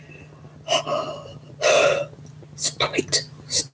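A woman gasping in pain, twice about a second apart with the second louder, then a few short breathy, whispered sounds. They are her reaction to shooting nerve pains in her foot, which she takes for a side effect of her diabetes.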